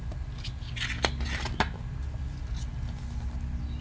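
A page of a large hardcover picture book being turned: a short paper rustle with a couple of light clicks about a second in.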